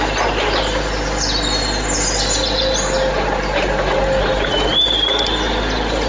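Small electric motors of a homemade toy excavator whirring steadily as its bucket scrapes into gravel, with scattered clicks of grit. Birds chirp in the background.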